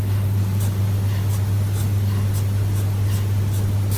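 Black Sharpie marker tip drawing short strokes on paper, a scatter of faint scratches, over a steady low hum.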